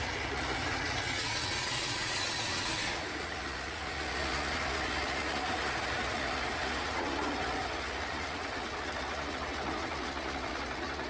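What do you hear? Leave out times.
Lister JP3 three-cylinder diesel engine running with a fast, even firing beat.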